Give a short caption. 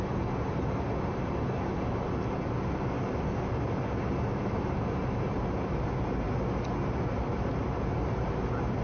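Steady cabin noise inside a Boeing 757-200 descending on approach: a low rumble of the engines and the air rushing past the fuselage, with a faint steady hum running through it.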